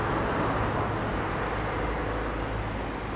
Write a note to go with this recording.
a landing plane flying over and traffic passing by.